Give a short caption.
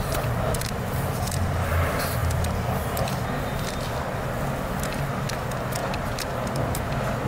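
Light, irregular clicks and snips from hairdressing tools working in wet hair, over a steady low room hum.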